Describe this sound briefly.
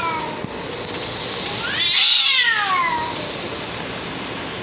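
Cats in a face-off yowling.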